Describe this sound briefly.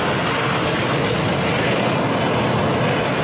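T-80BV main battle tank driving past at speed, its gas-turbine engine running in a loud, steady rush of noise.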